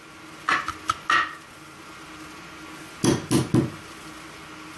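Small metal lock parts and tweezers clicking and tapping against a brass lock cylinder and a wooden pin tray: a few light clicks about a second in, then three sharp knocks in quick succession near the end.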